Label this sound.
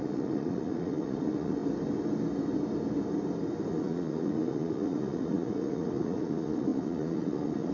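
machine drone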